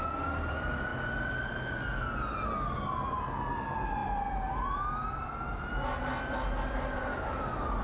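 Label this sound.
fire truck siren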